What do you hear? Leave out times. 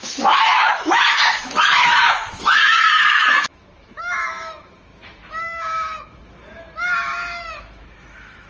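Two domestic cats yowling at each other in a standoff.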